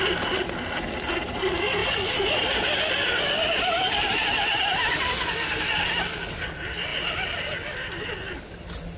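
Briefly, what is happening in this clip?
Electric RC scale crawlers' motors and gearboxes whining, the pitch rising and falling with the throttle, broken by a few sudden cuts.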